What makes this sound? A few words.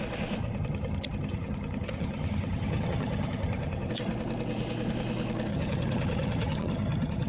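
outboard motor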